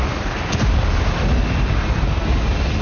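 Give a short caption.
Loud, continuous rumble of explosions.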